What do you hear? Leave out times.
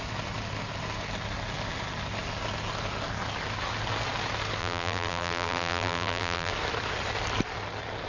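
Steady low hum under a continuous rushing noise, with a handful of sharp knocks and clicks as a tool bag and tools are handled on the condenser's sheet-metal top.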